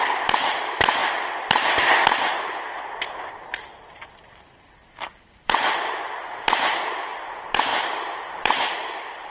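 A competition handgun fired in a stage string: five shots in quick succession over the first two and a half seconds, a pause of about three seconds, then five more shots about one second apart. Each report is followed by a short decaying tail.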